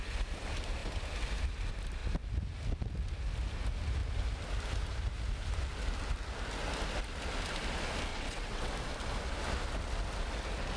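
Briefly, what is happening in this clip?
Strong storm wind buffeting the camcorder's microphone: a loud, uneven rush with a heavy low rumble.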